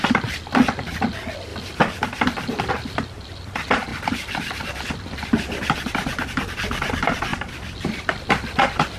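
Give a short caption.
Hands and a wadded cloth rubbing and pressing a black textured covering sheet down onto an MDF speaker cabinet: irregular scuffing and rubbing with many short, sharp clicks and taps.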